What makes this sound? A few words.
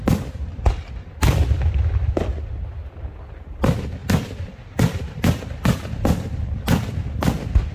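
fireworks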